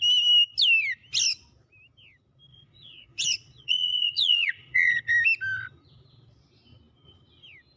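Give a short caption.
Male oriental magpie-robin singing.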